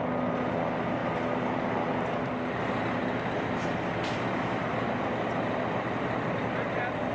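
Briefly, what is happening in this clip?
Heavy truck engine running steadily at constant speed, powering the crane boom that holds a wrecked car aloft on slings.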